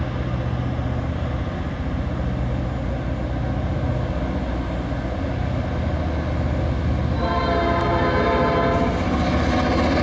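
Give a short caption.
Diesel freight locomotives rumbling through a level crossing.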